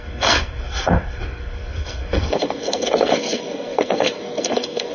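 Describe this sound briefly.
One-handed bar clamps being placed and squeezed tight along a glued plywood strip: a busy, irregular run of small clicks, rattles and scrapes.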